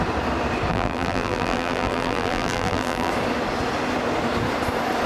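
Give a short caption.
Double-stack intermodal freight cars rolling past: a steady noise of steel wheels on rail.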